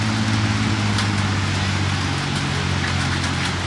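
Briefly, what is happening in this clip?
An engine running steadily with a low hum over outdoor background hiss.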